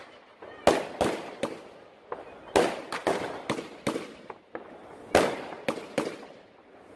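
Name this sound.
fireworks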